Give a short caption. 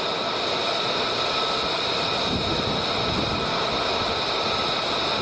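Steady, high-pitched whine of an F-35A Lightning II's jet engine as the fighter taxis.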